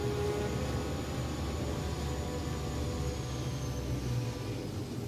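Steady low engine rumble of a Thames Clipper river boat under way, easing slightly about four and a half seconds in.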